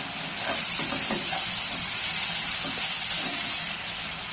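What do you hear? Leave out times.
Thick carrot halwa sizzling in a metal kadai while a metal spatula stirs and scrapes it over the pan's bottom.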